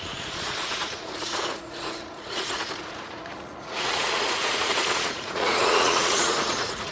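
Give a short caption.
Tamiya Hornet radio-controlled buggy driving on a gritty path: the whine of its small brushed electric motor and the hiss of its tyres on grit, swelling and fading again and again as it speeds up, slows and turns.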